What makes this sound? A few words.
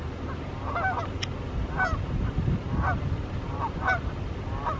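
goose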